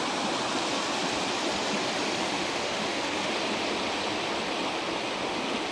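The Chattooga River's water rushing steadily over shallow rocky riffles, an even, unbroken hiss.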